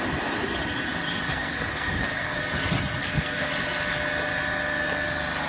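TCM horizontal hydraulic baling press running: a steady hum from its motor and hydraulic pump, with a few short low knocks about three seconds in.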